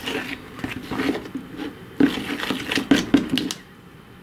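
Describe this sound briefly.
A metal fork scraping and clicking against a plastic bowl as it stirs thick PVA glue and rice flour paste.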